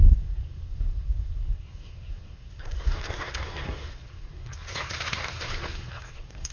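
A hooked bass splashing and thrashing at the water's surface while being reeled in, in two bouts about three and five seconds in. A low thump just after the start is the loudest sound, over a steady low rumble.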